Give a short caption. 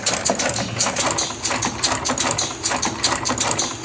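LEGO Technic compressed-gas piston engine, running on nitrogen gas boiled off from liquid nitrogen, driving a LEGO delta robot at a steady fast pace: a rapid, even clatter of plastic parts and piston strokes.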